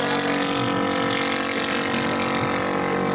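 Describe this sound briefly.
Saito FG-84R3 three-cylinder radial four-stroke gasoline engine of a 1/3-scale Piper J-3 Cub RC model running in flight.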